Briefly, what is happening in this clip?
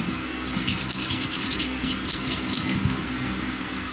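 A small hand tool scratching and rubbing on a printed circuit board, in short strokes and longer runs of scraping, with scattered light clicks and knocks from handling the board, over a low steady hum.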